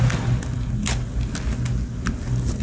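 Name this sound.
model train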